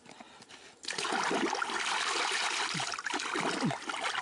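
Muddy water splashing and sloshing as a plastic basket-sieve is scooped through a shallow mud puddle and lifted, water draining out through its holes. It starts about a second in after a quiet moment and runs on with uneven surges.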